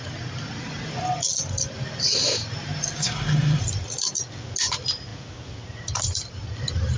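Spanner and pliers working a nut on a kitchen tap: scattered short metallic clicks and scrapes, about a dozen of them, over a low steady hum.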